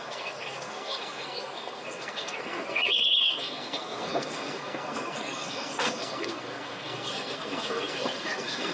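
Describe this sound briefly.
Chestnut-bellied nuthatch calling.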